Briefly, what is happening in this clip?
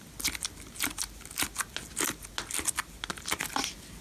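Hands squishing, pressing and stretching slime and soft clay.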